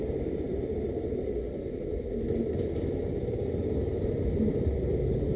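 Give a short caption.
A 250 cc motorcycle's engine running at low town speed, heard from the rider's camera as a steady low rumble.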